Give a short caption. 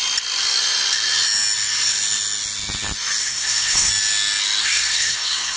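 Makita DGA504Z cordless angle grinder with a Makita grinding disc, grinding the cut edge of a steel strip. It makes a steady, gritty, high grinding noise over the motor's whine, with light pressure on the disc.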